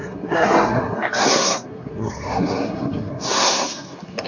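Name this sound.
breathing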